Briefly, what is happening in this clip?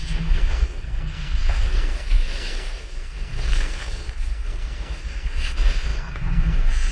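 Wind buffeting an action camera's microphone over a low rumble, as a snowboard carves through powder snow; the board's edge hisses through the snow in repeated surges with each turn.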